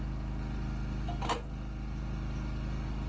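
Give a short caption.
Small gas engine of a hydraulic log splitter running steadily, with a whine over it that shifts pitch a few times as the splitter works.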